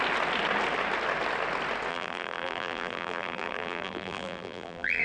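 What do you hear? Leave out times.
Audience applause in an ice arena.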